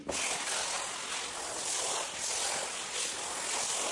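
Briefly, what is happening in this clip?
Wide steel spatula mixing wood-dust filler paste and scraping it across an oak parquet floor to fill the seams.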